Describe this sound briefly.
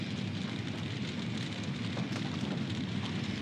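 A burning caravan: fire crackling steadily.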